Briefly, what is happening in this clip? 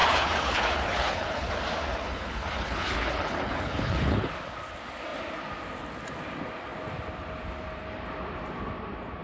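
Jet engine noise of a landing Airbus A350-900 (Rolls-Royce Trent XWB engines). It builds as the airliner comes in and is loudest through the touchdown and rollout.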